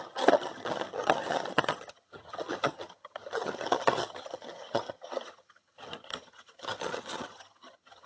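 Cardboard box and paper insert of a piston ring set being opened by hand: irregular rustling and scraping of cardboard in several short spells, with brief pauses between them.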